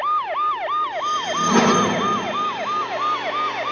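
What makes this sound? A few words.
siren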